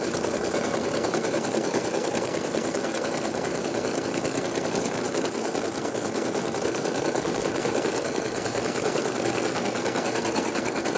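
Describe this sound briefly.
Brother NV2600 computerized embroidery machine stitching a design at speed, a fast, even needle clatter.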